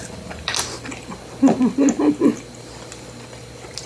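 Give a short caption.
Long fingernails tapping and clicking on a plastic seltzer bottle, tailing off.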